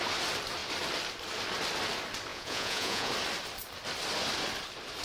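A rushing hiss of noise that swells and fades about once a second, with no clear tone or rhythm.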